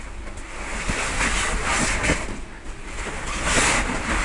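Banarasi silk brocade saree rustling as it is handled, lifted and spread out by hand. The rustle swells twice, about one and a half seconds in and again about three and a half seconds in.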